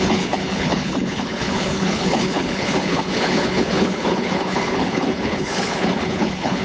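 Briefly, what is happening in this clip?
East Coast InterCity 125 HST passing, its Class 43 power car leading and Mk3 coaches rolling by with wheel clatter and sharp clicks over the track joints and pointwork.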